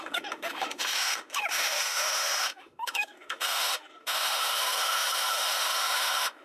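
A power tool running in three short bursts, each starting and stopping abruptly, the last about two seconds long, after a few light clicks.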